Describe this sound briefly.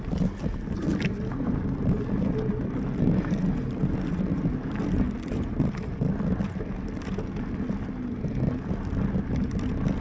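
Lectric XPeak fat-tyre electric mountain bike riding along a dirt trail: steady rolling and drivetrain noise with wind on the microphone, and a few sharp knocks and rattles from bumps in the trail.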